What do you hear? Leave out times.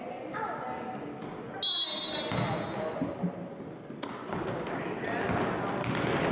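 Youth basketball game sounds in a reverberant gym: indistinct voices of players and spectators, a basketball bouncing on the hardwood floor, and a few short, high sneaker squeaks on the court after the tip-off.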